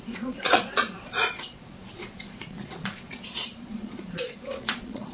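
Metal fork and spoon clinking and scraping against ceramic plates in scattered, irregular clicks, the sharpest about four seconds in.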